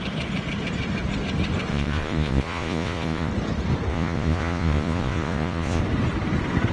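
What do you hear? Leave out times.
Indian Railways broad-gauge passenger coaches rolling past: a steady rumble of steel wheels on the rails with clickety-clack over the rail joints.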